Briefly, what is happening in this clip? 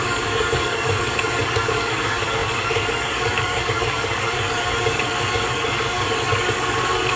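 Electric stand mixer kneading stiff bread dough.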